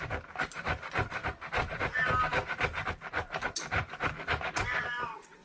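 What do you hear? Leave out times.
A block of yellow cheese being grated on a metal box grater in quick, repeated rasping strokes.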